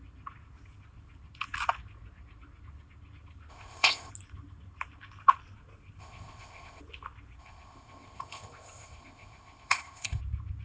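Mouth noises: a handful of sharp lip smacks and clicks spread through the stretch, the middle two loudest, as the lips are pursed and twisted in a nervous tic. A low rumble near the end.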